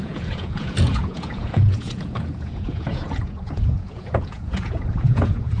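Wind buffeting the microphone and choppy water against a small boat's hull at sea, with scattered sharp knocks and taps from handling on board.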